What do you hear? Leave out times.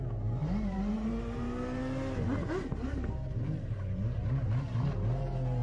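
Vehicle engines revving up and down over and over, from a small hatchback doing donuts and a sportbike.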